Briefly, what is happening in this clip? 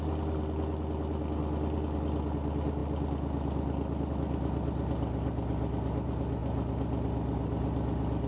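Chevrolet Camaro SS's 6.2-litre V8, fitted with BBK long-tube headers, high-flow cats and straight pipes with the mufflers deleted, cranking and catching.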